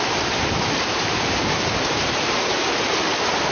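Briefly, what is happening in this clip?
Steady rain falling, with drips coming off a roof eave.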